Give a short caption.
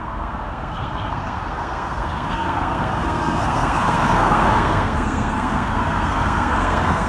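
Class 60 diesel locomotive moving slowly, its engine a steady low rumble.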